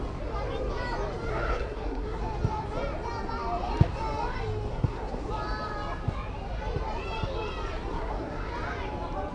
Poznan, Piatkowo, Sobieskiego housing complex - kindergarten
kids going crazy on a kindergarten playground. (roland r-07)